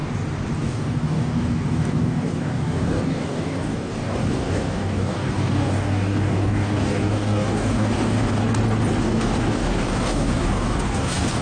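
Steady hum of road traffic with a vehicle drone that builds and fades around the middle. Near the end a vintage tram draws alongside, and high clicks and squeaks of its wheels on the rails are heard.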